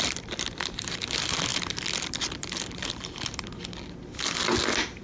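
Clear low-density polyethylene bag crinkling as it is handled, with two sharp louder crackles near the end.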